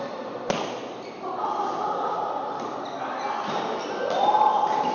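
Badminton rally: sharp racket-on-shuttlecock hits, the loudest about half a second in and several lighter ones after, echoing in a large hall. Voices and court noise carry on underneath.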